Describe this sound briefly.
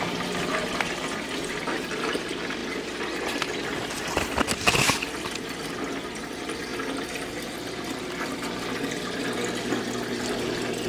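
Water pouring and splashing over the baffles of a glass aquarium sump, over the steady hum of a Quiet One 2200 return pump.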